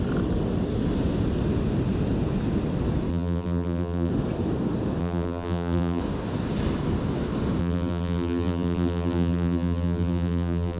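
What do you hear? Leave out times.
Surf breaking and washing over shoreline rocks, a steady rush of water with wind buffeting the microphone.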